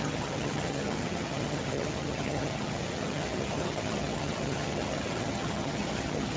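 Steady rushing of a swollen, muddy river in flood, fast water pouring over rocks close by.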